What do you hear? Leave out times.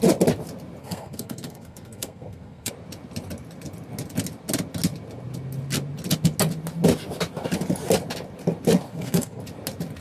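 Plastic LEGO Technic parts clicking and knocking as they are handled and fitted on the model, in scattered irregular clicks.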